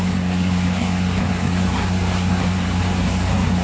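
Lincoln Ranger 10000 engine-drive welder-generator running at a steady, unchanging speed with a loud, even hum.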